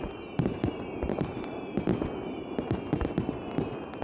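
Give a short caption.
Fireworks going off.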